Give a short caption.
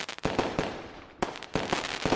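Fireworks display: aerial shells going off in rapid, dense volleys of bangs and crackling, in several stretches that stop and start abruptly.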